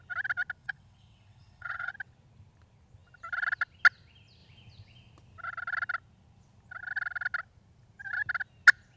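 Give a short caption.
Turkey gobbling.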